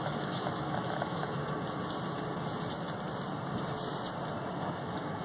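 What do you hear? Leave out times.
Car engine running steadily, heard from inside the vehicle's cabin.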